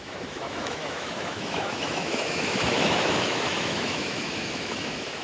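Sea surf: a wave breaking and washing up the beach, swelling to a peak about halfway through and then fading.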